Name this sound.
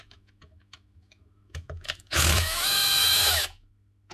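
cordless drill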